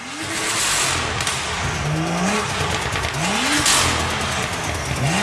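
A car engine revving up sharply about four times, each rev a quick rise in pitch, over a loud, steady rushing noise.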